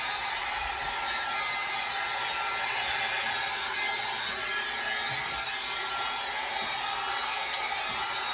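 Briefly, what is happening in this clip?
Hot air brush running on low heat: a steady whir of its fan and rush of air.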